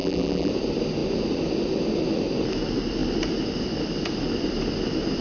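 Handheld gas torch burning with a steady rushing flame noise, with a few faint ticks about halfway through.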